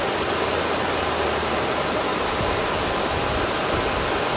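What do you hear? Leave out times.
Crickets chirping in a steady, high, pulsing trill.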